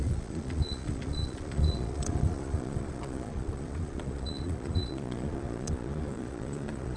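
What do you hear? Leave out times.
Sharp split air conditioner's indoor unit giving short high acknowledgement beeps as it receives commands from an infrared remote, about a dozen in all, some in quick pairs and threes. Under them, the unit's steady running hum and faint remote button clicks.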